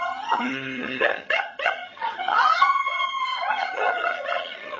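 People laughing hard, with a long high-pitched squeal of laughter about three seconds in.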